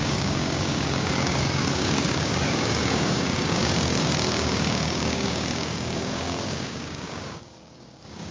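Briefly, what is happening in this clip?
Several riding lawn mower engines running hard together, an overlapping mechanical drone.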